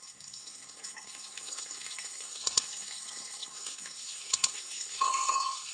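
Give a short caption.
Battered tilapia deep-frying in oil in a wok, a steady sizzling hiss.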